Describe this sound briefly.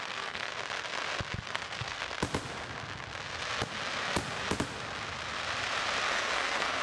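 Daytime fireworks display: a dense, continuous crackling of firecrackers, broken by several sharp bangs of bursting shells.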